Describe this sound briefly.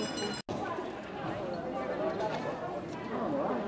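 Many people talking at once: a steady crowd murmur of overlapping voices, with no one voice clear.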